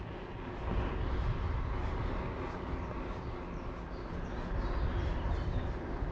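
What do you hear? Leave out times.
Mountain bike rolling along a gravel path: low rumble of the tyres and wind on the microphone, with rattling and clicking from the loaded bike over the rough surface.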